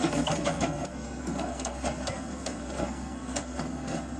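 Komatsu hydraulic excavator's engine running under a dense, irregular clatter of sharp clicks and knocks as its bucket works into the soil.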